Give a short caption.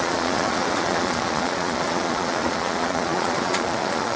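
Heavy rain falling steadily on trees and rooftops, an even hiss.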